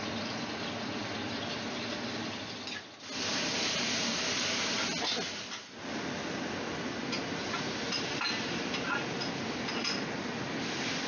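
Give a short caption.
Seafood frying in a wok with yellow chili paste: a steady sizzle, with the metal spatula clinking and scraping against the wok many times.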